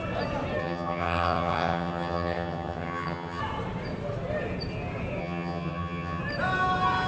St-Etienne (42000)
Manifestation des "Gilets Jaunes"
quelques slogans